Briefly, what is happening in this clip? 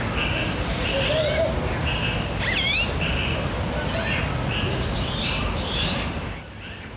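A mix of aviary birds calling and singing: many short high chirps and whistling glides, quick runs of repeated notes, and low repeated notes underneath.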